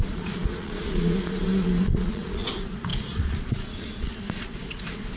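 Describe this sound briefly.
Wooden rolling pin rolling out folded paratha dough on a floured worktop: soft rubbing with irregular knocks as the pin meets the surface.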